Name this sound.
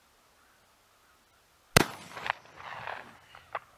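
shotgun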